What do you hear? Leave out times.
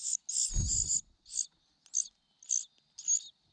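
Nestling birds begging, a cuckoo chick among them: high-pitched peeping, dense and continuous for most of the time.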